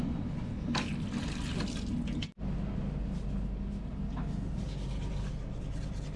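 Tap water running onto a toothbrush and into a stainless-steel washbasin aboard a moving passenger train, over the train's steady low rumble. The water stops at a sudden break about two seconds in, and the train's rumble carries on alone.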